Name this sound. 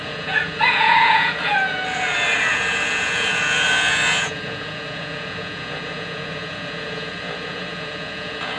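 bench grinder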